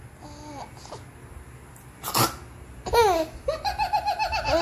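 A baby laughing: one short sharp squeal about halfway through, then bursts of high-pitched laughter from about three seconds in.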